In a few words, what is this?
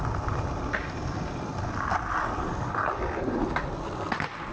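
skateboard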